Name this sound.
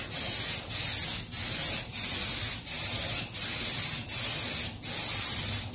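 spray paint can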